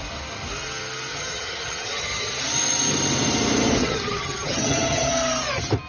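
Cordless drill boring a hole through a plastic car trim panel, the motor pitch rising and falling as the trigger is worked and the bit grinds through the plastic. It cuts out briefly about five and a half seconds in, then runs again in short bursts.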